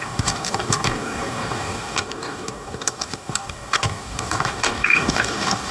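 Dry grass stems crackling and snapping underfoot as someone steps through a field of tall dry grass, heard as irregular sharp ticks that come thicker in the second half. A few brief high chirps come near the start and again about four and a half seconds in.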